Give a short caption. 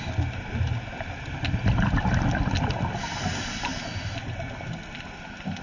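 Scuba diver breathing through a regulator underwater.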